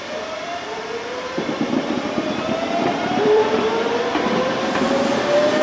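Tobu 100 series Spacia electric train pulling away from a stop. Its traction motors and inverter give a whine that rises steadily in pitch as it accelerates, and wheel rumble builds from about a second in.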